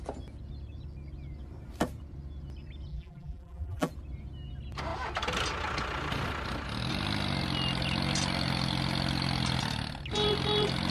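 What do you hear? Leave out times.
A few light clicks over a low hum.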